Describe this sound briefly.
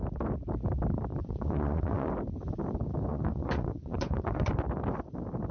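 Wind buffeting the microphone and tall grass brushing against it as the camera moves, with many sharp clicks throughout.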